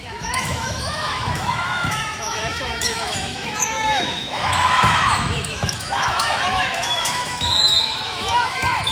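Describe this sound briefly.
Volleyball rally in a large gym: players and spectators calling and shouting over each other, with the ball being struck and bouncing on the hardwood court. There are a few short, high squeaks, typical of sneakers on the floor.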